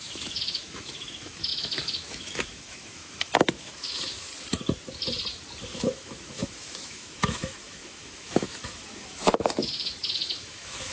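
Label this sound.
hearth building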